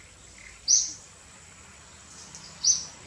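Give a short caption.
A bird calling over and over.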